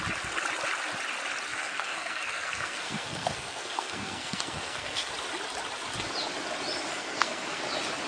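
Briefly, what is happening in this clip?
Shallow stream water running and trickling over rock, with light splashes and knocks as hands rinse chillies in the water.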